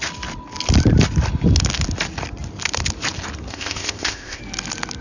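White crunchy slime packed with foam rings being squeezed and folded by hand, giving a dense run of crunching and crackling pops. There are a couple of heavier low thumps from the handling about a second in.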